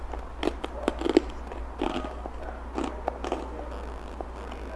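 A child chewing a mouthful of Hawkins Cheezies, hard crunchy cornmeal cheese snacks, with irregular loud crunches.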